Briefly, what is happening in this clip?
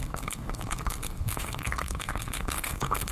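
Cat eating wet cat food.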